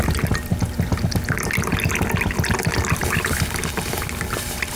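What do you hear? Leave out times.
A drink being poured from a bottle into a glass, the liquid splashing.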